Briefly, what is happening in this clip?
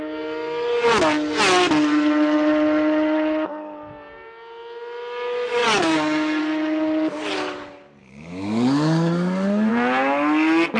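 Porsche 911 GT3 (992)'s naturally aspirated 4.0-litre flat-six running at high revs.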